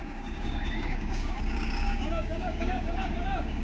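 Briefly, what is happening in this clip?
Bus engine idling with a steady low rumble while people talk nearby.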